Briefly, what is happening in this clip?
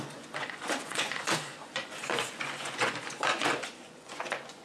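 Hard plastic tablet cases, stands and packaging handled on a table: many small clicks, taps and knocks.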